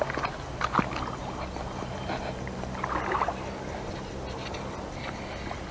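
Spinning reel being wound in against a hooked fish: a faint, steady whir with a few soft clicks.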